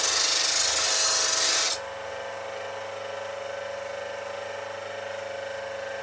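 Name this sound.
bench grinder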